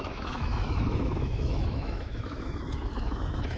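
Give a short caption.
Steady rushing of wind buffeting the microphone, mixed with the rolling noise of knobby tyres on a rough trail, as a mountain bike rides downhill.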